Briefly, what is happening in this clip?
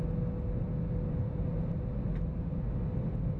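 Cabin noise inside an Airbus A320-200 on final approach: a steady rush of airflow and hum from the turbofan engines.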